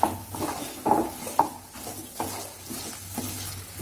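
Thick onion-tomato masala being stirred in a black kadai, a utensil scraping through it against the pan in about seven short, uneven strokes. A light sizzle runs under the strokes as the masala fries.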